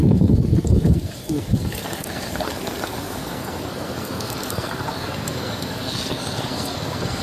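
Water sloshing around a small canoe, loud and rumbling for about the first second and a half, then settling to a steady soft wash with a few faint ticks.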